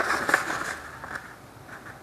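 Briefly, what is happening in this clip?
A sheet of paper rustling and scraping against a tabletop as it is folded in half and creased by hand. Faint.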